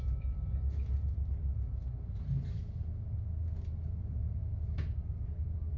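Inside a moving city bus: the steady low drone of the engine and road noise. A few clicks and rattles sound over it, with a short hiss near the middle and a sharper knock about five seconds in.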